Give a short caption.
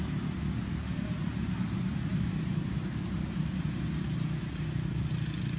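Steady outdoor background noise: a continuous low rumble together with a constant high-pitched hiss, unchanging throughout.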